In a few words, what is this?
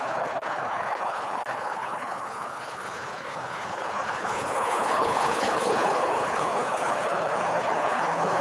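road traffic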